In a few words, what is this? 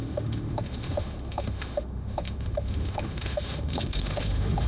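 turn signal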